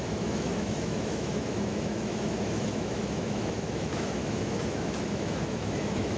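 Steady, loud city traffic noise with a constant low engine hum underneath.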